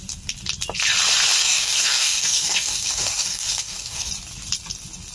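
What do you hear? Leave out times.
Whole spices (bay leaves, cumin seeds and whole garam masala) frying in hot mustard oil in an iron wok: scattered crackles and pops.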